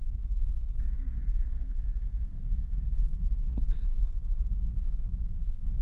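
Car driving at a steady speed: a continuous low rumble of engine and road noise, with a faint thin high tone from about a second in, lasting about two seconds.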